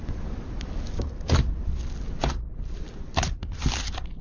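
Blue makeup slime being squeezed and poked by hand, giving wet squishing with a few irregular crackly pops and clicks, about six in all.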